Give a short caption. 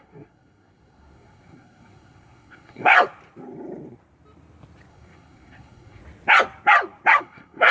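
A dog barking in bursts of two to five short, sharp barks.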